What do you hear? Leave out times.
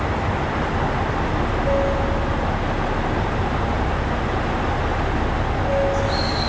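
Diesel railcar engine idling steadily while the train stands at a platform, a constant low rumble.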